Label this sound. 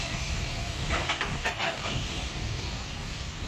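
sizzling oil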